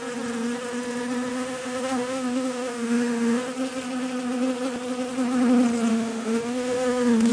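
Honeybees buzzing: a steady hum whose pitch wavers slightly.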